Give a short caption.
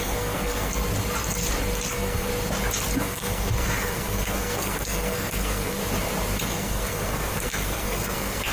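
Eating rice by hand from a metal plate: sparse, irregular quiet clicks from fingers working the rice against the plate and from chewing, over a low steady hum.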